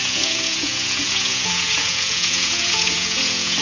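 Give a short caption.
Tomatoes, onion and dried red chillies sizzling in oil in a pan while roasted peanuts are poured in and stirred with a wooden spatula. A few sharp clicks against the metal.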